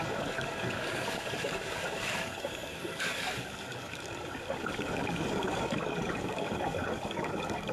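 Muffled underwater water noise with gurgling, as picked up by a camera inside an underwater housing, with a few brief louder washes about two and three seconds in.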